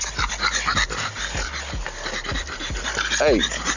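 French bulldogs panting with mouths open, a run of quick, uneven breaths. A man calls "hey" near the end.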